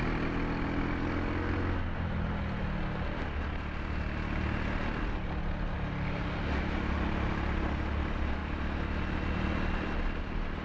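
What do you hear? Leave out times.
Honda Cross Cub's single-cylinder four-stroke engine running while riding. Its pitch shifts up and down several times, under steady wind and road noise.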